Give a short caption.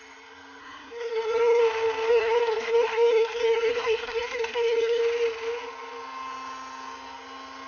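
Trim router with a bearing-guided straight bit running at a steady high whine. It is loudest.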